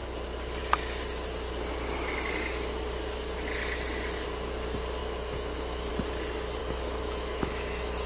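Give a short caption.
Rainforest insect chorus.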